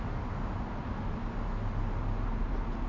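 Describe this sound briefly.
Road traffic going by, a steady rumble and hiss of vehicles.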